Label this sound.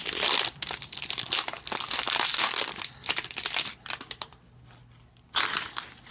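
foil wrapper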